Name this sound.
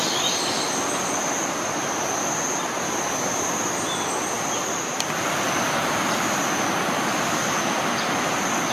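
birds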